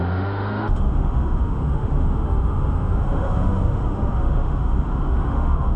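Steady rumble of road and engine noise from a moving car, heard through a dashcam microphone. About half a second in, the sound changes abruptly to a denser, lower rumble.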